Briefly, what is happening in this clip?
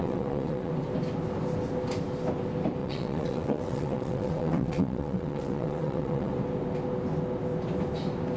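Kintetsu electric commuter train running at steady speed, heard from inside the passenger car: a continuous rumble with two steady humming tones and scattered clicks from the wheels passing over rail joints.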